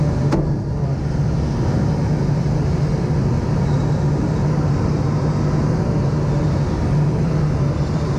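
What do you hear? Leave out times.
Steady, loud drone of a tow plane's engine and propeller with rushing airflow, heard from inside a sailplane's cockpit during an aerotow climb.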